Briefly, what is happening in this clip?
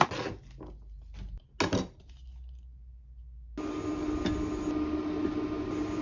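Kitchen knife slicing an onion on a plastic cutting board: rapid sharp taps in runs.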